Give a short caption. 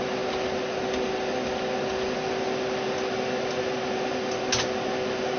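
A few keystrokes on a computer keyboard.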